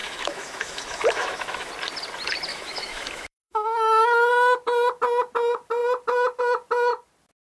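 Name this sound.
chicken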